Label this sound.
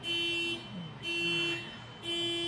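car alarm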